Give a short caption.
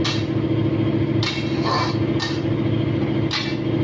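A generator runs with a steady hum under metal spatula strikes clanking and scraping against a steel wok as noodles are stir-fried.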